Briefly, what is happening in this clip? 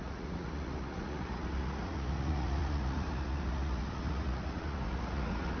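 Street traffic with cars driving past close by, their engines rising and falling.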